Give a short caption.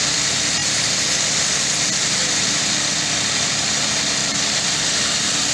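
Steady drone of heavy diesel machinery, the concrete pump truck and mixer truck engines, running during a concrete pour, with no letup.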